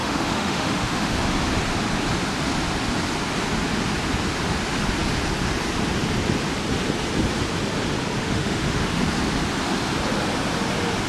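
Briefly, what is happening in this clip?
Waterfall in full flow, a steady loud rush of white water.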